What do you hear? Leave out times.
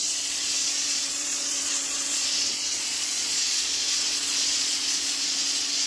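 Pressure washer with a foam cannon running steadily, spraying soapy water onto a truck's sheet metal: a loud, even hiss of spray over a steady motor hum.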